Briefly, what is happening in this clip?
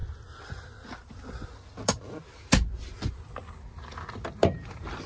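A run of sharp clicks and knocks, about eight in all, from the doors and centre console of a pickup's cab being opened, handled and shut.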